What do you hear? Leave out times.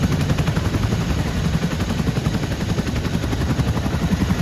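CH-47 Chinook's tandem rotors turning while it sits on the ground, with a steady, rapid, loud chop and a faint high whine from its turboshaft engines.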